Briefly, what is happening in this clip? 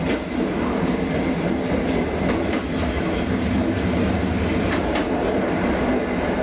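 Passenger train coach rolling along the track at speed: a steady running rumble of wheels on rail, with frequent irregular clicks as the wheels pass over rail joints.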